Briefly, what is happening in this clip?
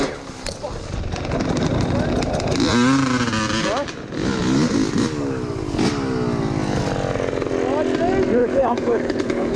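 Dirt bike engines running and revving on a trail, their pitch rising and falling with the throttle.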